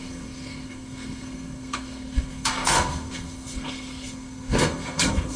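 Clunks and knocks of a clothes dryer's door and of damp laundry being handled as it goes into the dryer: a few light knocks, then a sharp knock about halfway through, and two more bumps near the end.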